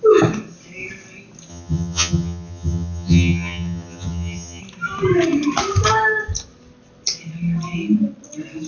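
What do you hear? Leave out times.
Close-up eating sounds from a woman biting into and chewing a soft sub roll with vegetables: irregular wet chewing, mouth clicks and lip smacks.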